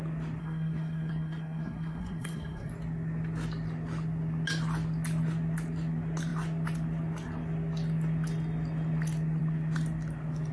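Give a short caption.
Metal spoon clinking and scraping against a glass food-storage bowl while scooping cereal out of milk.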